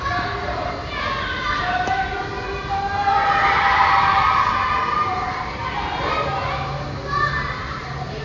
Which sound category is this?
Soundscapes > Urban